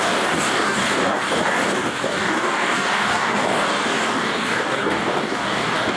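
Go-kart engines running at a distance as karts lap a circuit, mixed with wind noise on the microphone.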